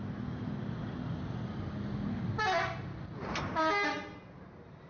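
A coach's engine running steadily, then two loud blasts of a multi-tone bus horn about a second apart.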